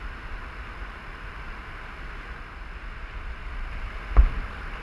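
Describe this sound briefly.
River current rushing steadily around a kayak on a slalom course.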